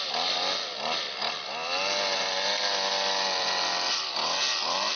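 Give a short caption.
Husqvarna 128LD string trimmer's small two-stroke engine running hard while edging grass, its pitch dropping and climbing again each time the throttle is eased off and reopened, many times over.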